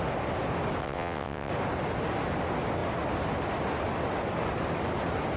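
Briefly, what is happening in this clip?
Water of a shallow rocky stream rushing over small rapids: a steady, even rush with no breaks.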